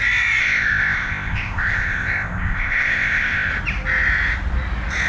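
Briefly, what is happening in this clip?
Crows cawing repeatedly outdoors.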